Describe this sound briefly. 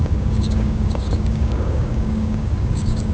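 Felt-tip marker writing on a glass lightboard.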